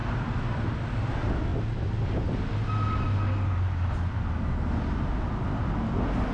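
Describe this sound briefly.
City street traffic: bus and car engines running and passing close by, with a steady rumble throughout.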